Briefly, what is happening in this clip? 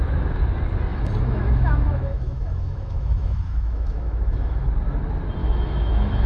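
City street ambience: a steady low rumble of traffic, with snatches of passers-by talking now and then.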